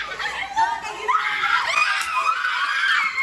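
A group of people screaming in fright, mixed with laughter; high-pitched screams come thickest through the second half.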